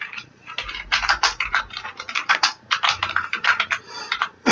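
Typing on a computer keyboard: a quick, irregular run of key clicks. Near the end a man clears his throat, the loudest sound here.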